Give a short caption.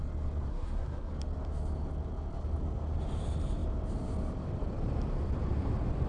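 Riding noise from a moving motorcycle: a steady low rumble of wind and road that grows slowly louder.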